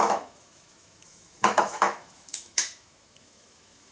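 Dry-erase markers clattering against the whiteboard's tray as one is picked up: a short run of hard plastic knocks about halfway through, then two sharp clicks.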